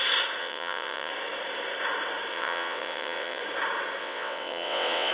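O-scale model PRR T1 Duplex steam locomotive and tender running along the layout track: a steady mechanical rolling and gear noise from the wheels and drive, a little brighter near the start and near the end.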